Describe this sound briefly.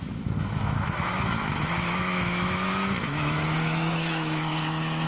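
Rally car engines revving hard and changing gear through a corner as cars pass one after another.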